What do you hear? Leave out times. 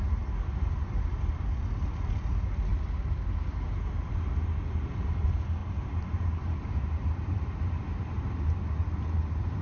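Jet airliner cabin noise on the takeoff roll: a loud, steady low rumble from the engines at takeoff power as the plane speeds down the runway and lifts off.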